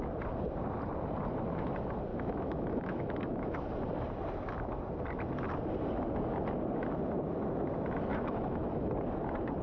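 Surfboard riding a breaking wave, heard through a board-mounted camera's microphone: a steady, loud, dull rush of water and wind, with small splashes of whitewater spray throughout.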